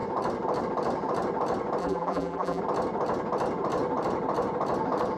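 Vintage two-cylinder Kelvin narrowboat diesel engine ticking over, heard close up in its engine room: a steady, even beat of about four or five firing strokes a second.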